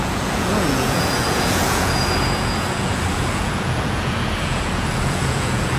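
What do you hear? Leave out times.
Steady roar of busy road traffic as a double-decker bus pulls up to the stop.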